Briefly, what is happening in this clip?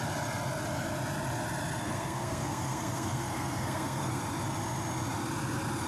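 JetCat P-180 model jet turbine running steadily on the ground.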